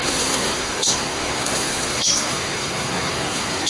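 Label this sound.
parrotlet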